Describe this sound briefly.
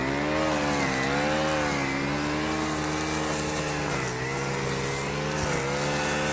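Stihl FS 90 R string trimmer's small 4-MIX engine running at high speed while cutting grass.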